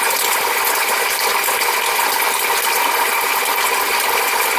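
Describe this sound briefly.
Battered fish pieces, dogfish and whiting, shallow-frying in hot oil in a frying pan.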